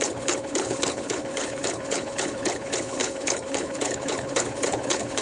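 Electric sewing machine stitching a seam through quilting cotton at a steady speed: a steady motor hum with rapid, even clicks of the needle.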